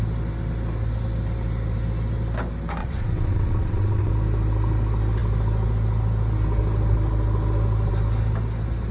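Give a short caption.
JCB 3DX backhoe loader's diesel engine running steadily while its backhoe digs sand, with a few sharp knocks from the working bucket and arm.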